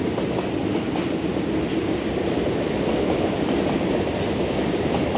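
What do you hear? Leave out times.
Freight train rolling past, a steady rumble of steel wheels on the rails.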